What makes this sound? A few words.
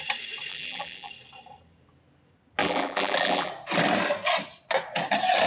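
lock cylinder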